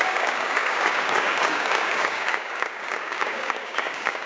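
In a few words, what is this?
applause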